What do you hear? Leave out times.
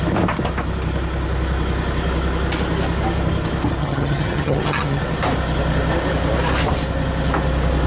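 Fishing boat's engine running steadily with a low hum, under the hiss of wind and sea, with a few short knocks on deck.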